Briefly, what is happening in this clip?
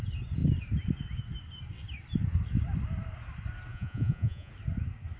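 Small birds chirping and calling in short notes over an uneven low rumble that swells and fades, like wind buffeting the microphone.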